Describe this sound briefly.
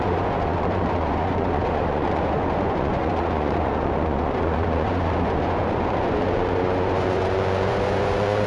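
Formula 1600 race car engine running hard at high revs over a steady rushing noise.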